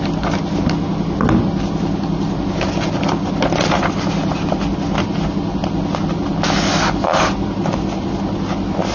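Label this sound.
handling noise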